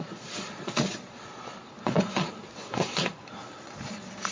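A rolled playmat being worked out of a mailing tube: several sharp knocks and taps, about a second in and then two pairs a little later, with sliding, rustling scrapes in between and near the end.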